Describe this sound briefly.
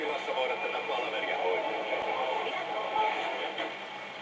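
Finnish talk from a radio in the room, continuous and thin-sounding, with no bass or treble.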